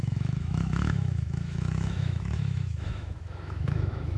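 Tornado 300cc trail motorcycle's single-cylinder engine running under way, its revs rising and falling, with a few knocks and rattles from the bike.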